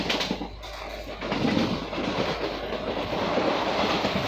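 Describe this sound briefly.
Intercity express passenger coach running along the track: steel wheels clattering on the rails over a continuous rumble.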